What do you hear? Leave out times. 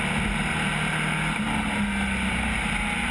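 Racecar engine heard from inside the cockpit at race speed, loud throughout.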